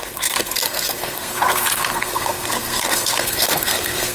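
Dog chewing food close to the microphone: irregular soft crunches and clicks.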